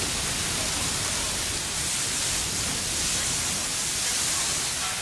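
Oil gusher spraying from a blown-out well: a loud, steady rushing noise like heavy rain pouring down.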